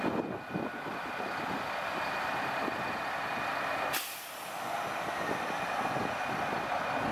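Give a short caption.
Grapple truck's Caterpillar C7 diesel running steadily to drive the hydraulics while the grapple is rotated and its jaws are opened and closed, with hydraulic hiss and a steady high whine.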